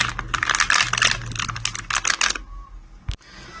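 A metallised anti-static plastic bag being torn open and crinkled, a dense run of crackles over the first two and a half seconds. It goes quieter after that, with a single sharp click a little past three seconds.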